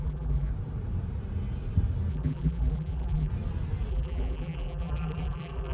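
Car cabin road noise while driving slowly: a steady low rumble with occasional light knocks. From about four seconds in, a pitched whine joins it, wavering down and up.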